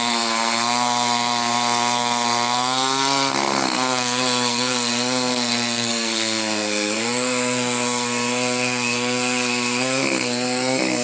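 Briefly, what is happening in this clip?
Vintage Dolmar CC two-stroke chainsaw running at full throttle while ripping lengthwise through a large log.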